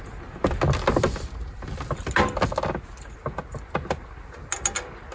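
A run of clicks, knocks and light clinks of small objects being handled, with a sharper knock about two seconds in and a few high clinks near the end.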